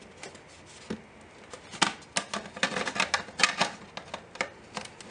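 Plastic toy volcano pieces pressed together by hand: an irregular run of sharp plastic clicks and knocks, most of them from about two seconds in.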